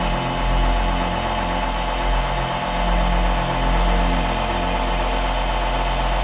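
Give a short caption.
A radio-controlled model truck's simulated diesel engine idling steadily, with a few slight swells in level.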